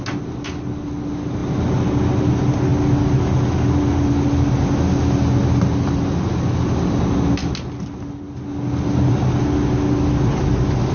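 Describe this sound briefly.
Boat engine running steadily under wind and water noise.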